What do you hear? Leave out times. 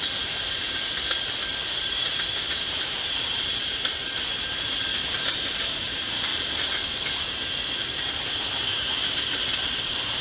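BNSF freight train of covered hopper cars rolling steadily past, its wheels and cars making a continuous rolling noise with a steady high-pitched whine over it.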